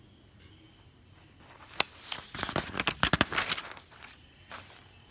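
Newspaper coupon insert pages handled and turned, a burst of paper rustling and crinkling from about one and a half seconds in until past four, opening with a sharp snap, then a shorter rustle about four and a half seconds in.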